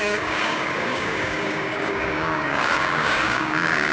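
Motocross dirt bike engines revving hard, their pitch rising and falling with the throttle as riders race over the jumps; the revving swells louder about three seconds in.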